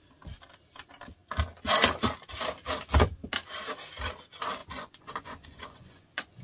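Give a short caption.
Small plastic-and-metal microwave micro switches being handled, clicking and rattling against each other: a few sharp single clicks.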